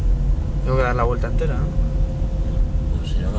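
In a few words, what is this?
car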